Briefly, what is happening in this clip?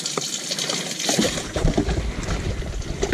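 Water splashing and trickling in a bass boat's livewell.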